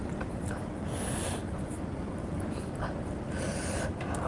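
Close-miked eating sounds: a person chewing with small wet mouth clicks and two short breaths through the nose, about a second in and again after three and a half seconds, over a steady low hum.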